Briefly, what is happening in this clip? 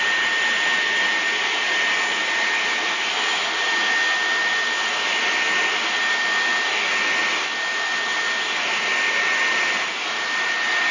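Dyson Airwrap hair styler running on its highest airflow and heat setting.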